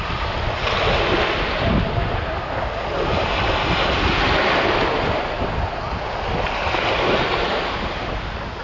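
Small waves washing up a sandy beach and foaming at the water's edge, surging three times, with wind rumbling on the microphone.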